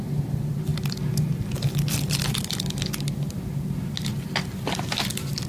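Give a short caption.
Packaging being handled: plastic wrap crinkling and cardboard box parts rustling and clicking in short, scattered bursts, over a steady low hum.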